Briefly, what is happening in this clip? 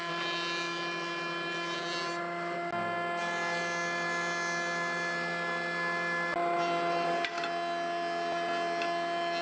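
Combination jointer-thickness planer running, boards being fed through its thicknesser: a steady machine whine over the hiss of the cutterhead shaving the wood.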